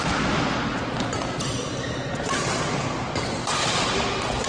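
Badminton rackets striking a shuttlecock during a rally: sharp hits about two and a half and three and a half seconds in, with smaller ticks near the end, over the steady background noise of a busy hall.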